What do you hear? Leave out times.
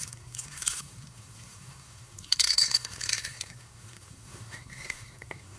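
Wooden bowls knocking sharply as they are set down on a stone slab.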